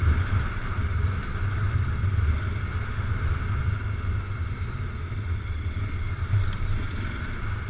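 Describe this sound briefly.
Adventure motorcycle engine running while riding, mixed with wind rumble on the microphone.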